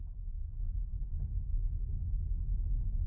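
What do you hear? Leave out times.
Steady low rumble of a car rolling slowly over a gravel road, heard from inside the cabin.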